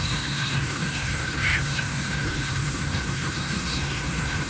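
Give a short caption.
Outdoor bush ambience of wild birds calling, with many short chirps and whistles over a steady, fast-pulsing trill.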